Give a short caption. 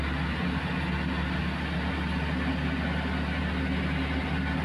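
Aircraft pushback tug's engine running steadily under load as it pushes a Boeing 777-300ER back by a towbar on the nose gear.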